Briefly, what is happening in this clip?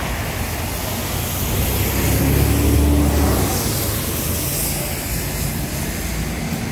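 Road traffic passing on a wet street.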